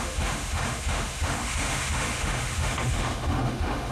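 Steam locomotive working along the line, its exhaust chuffing in an even rhythm of about four beats a second over a steady hiss and low rumble.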